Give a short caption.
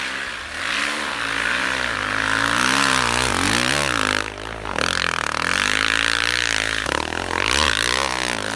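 Suzuki RM-Z450 dirt bike's four-stroke single-cylinder engine revving up and down over and over as it rides through deep snow.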